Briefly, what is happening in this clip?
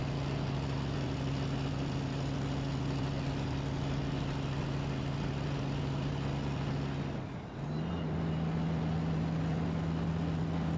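Heavy vehicle engine running at a steady low hum.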